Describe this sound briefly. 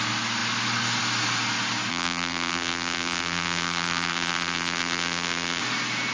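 A large farm tractor's diesel engine running steadily under load, with a loud even hiss over it.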